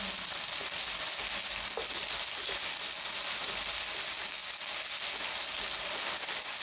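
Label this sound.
frying food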